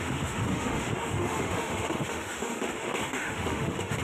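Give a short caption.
A Pakistani passenger train coach running at speed, heard at its open door: a steady loud rumble of wheels on the track with rapid clicking and clattering over rail joints.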